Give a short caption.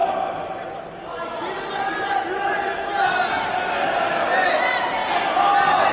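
Rubber dodgeballs bouncing on a hardwood gym floor amid players' shouts and calls, echoing in a large hall.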